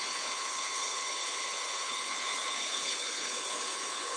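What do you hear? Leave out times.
Weinig four-sided planer-moulder running, its cutter spindle motors spinning with a steady hum and several held tones over a hiss.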